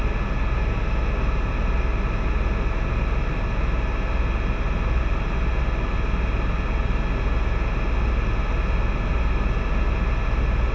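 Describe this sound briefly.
Tour helicopter in flight, heard from inside the cabin: the turbine engine and rotors make a steady, loud drone with a deep low-end rumble and several fixed whine tones.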